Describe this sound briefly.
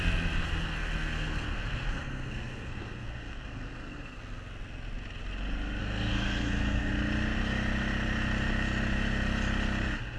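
Arctic Cat 454 ATV's single-cylinder four-stroke engine running under way on the trail.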